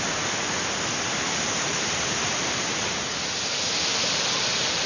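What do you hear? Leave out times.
Whitewater of a fast mountain river rushing over boulders through rapids: a steady, unbroken rush of water.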